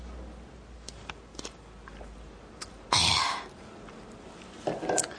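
A person sipping from a small cup, with faint mouth clicks, then one short, loud, forceful breath out through the mouth about three seconds in. A few soft mouth sounds follow near the end.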